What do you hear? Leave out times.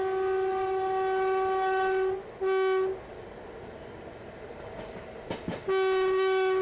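Electric locomotive air horn sounding long, steady blasts on one pitch.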